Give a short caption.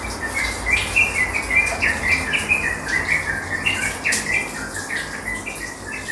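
A small bird twittering.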